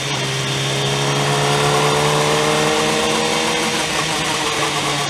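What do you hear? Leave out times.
Motorcycle engine heard from on board.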